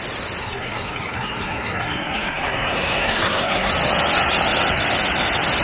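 Steady rush of a waterfall's falling water, a constant hiss that grows louder about two to three seconds in.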